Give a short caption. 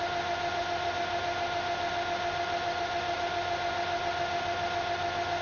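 Metal lathe running at a steady speed with a constant whine from its motor and drive. The cutter is being fed in slowly to touch off on the workpiece.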